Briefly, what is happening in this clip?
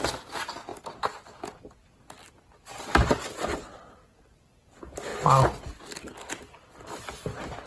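Paper pages of a book being leafed through by hand: soft rustles and quick flicks that come unevenly, with short pauses between.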